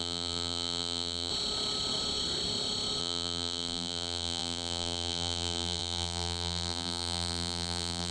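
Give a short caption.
Blender driven by a 1/4 horsepower three-phase AC induction motor on a variable-frequency drive, running through its programmed speed sequence and churning water in the glass jar. It makes a steady motor hum under a constant high whine.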